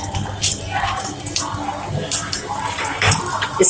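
Black mustard seeds spluttering in hot oil in a frying pan: irregular small crackles and pops, with one louder click a little after three seconds.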